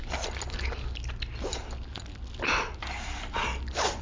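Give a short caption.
Close-miked eating sounds: a person chewing and lip-smacking on a mouthful of mutton curry and rice.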